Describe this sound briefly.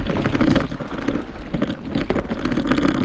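Water sloshing and slapping against an inflatable stand-up paddleboard as a person pushes it off and climbs aboard, with knocks of the board.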